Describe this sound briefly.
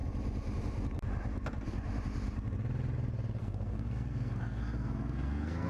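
Honda Hornet motorcycle engine running under the rider.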